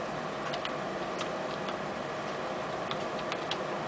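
A few light, irregularly spaced clicks of computer keyboard keys being typed, over a faint steady hum.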